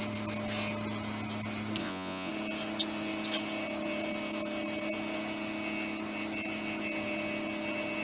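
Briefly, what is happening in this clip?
Turning tool cutting the spinning madrone bottom of a wood-and-resin bowl on a wood lathe, a scraping cut over the steady hum of the lathe.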